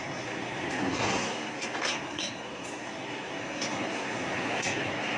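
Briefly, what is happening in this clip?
Sharp metal clinks and knocks as a freshly bent flat-steel pole-mounting clamp is worked out of the steel bending die and set down on the steel press bed.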